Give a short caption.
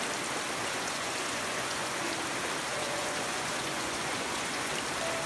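Steady rain falling on garden foliage and wet ground, an even, unbroken hiss.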